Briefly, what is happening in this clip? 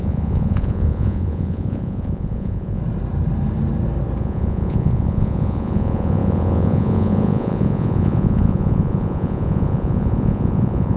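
A car pulling away and driving along a country road.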